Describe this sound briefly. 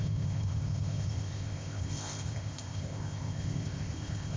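A steady low rumble like distant motor traffic.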